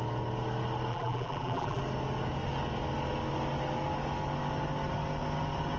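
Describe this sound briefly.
Pickup truck engine pulling under acceleration, its pitch rising slowly.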